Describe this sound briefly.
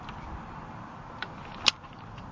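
Torque wrench and socket being worked on the head bolts of a Kubota D1503-E diesel's cylinder head: about twenty irregular, sharp metallic clicks and clinks of the ratchet and steel tools.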